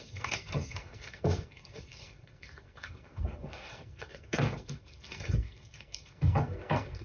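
Shiba Inu eating dry kibble from a metal tray: faint, irregular crunches and small clicks of pieces against the tray.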